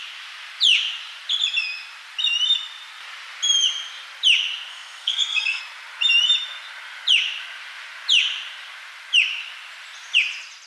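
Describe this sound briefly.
Osprey calling.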